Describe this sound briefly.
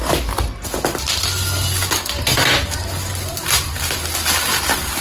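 Plastic bubble wrap crinkling and tearing as a bottle is unwrapped by hand.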